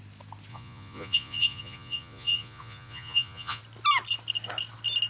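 Kangal puppy giving a short, falling yelp about four seconds in while adult dogs nose at it. Around it runs repeated light metallic jingling and clinking.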